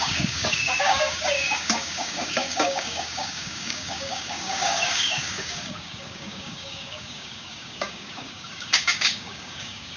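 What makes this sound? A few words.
chicken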